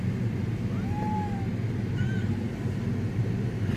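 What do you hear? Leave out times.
A steady low rumble.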